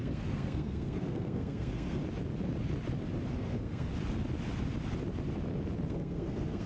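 Wind buffeting the camera's microphone: a steady low rumble, with a few gusts that swell higher.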